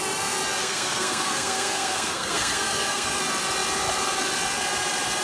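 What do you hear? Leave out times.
Whitewater river rapids rushing steadily.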